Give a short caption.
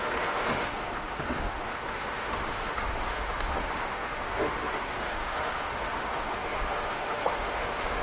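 Rocky stream running over stones: a steady rushing and gurgling of water, with a few brief knocks.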